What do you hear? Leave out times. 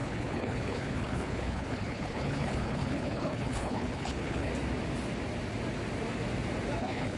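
Bus engines running steadily as coaches pull slowly into a boarding shelter close by, with the voices of a waiting crowd mixed in.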